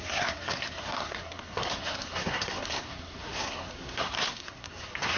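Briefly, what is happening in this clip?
Nike mesh sneakers being pressed and stomped into wet mud: irregular squelching and crunching as the shoes shift in the soil. A steady low hum runs underneath.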